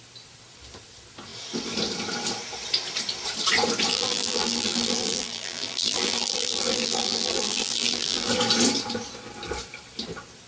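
Bathroom sink tap running as a man washes his face, splashing water from the basin. The running water starts about one and a half seconds in, breaks off briefly near the middle and stops about nine and a half seconds in.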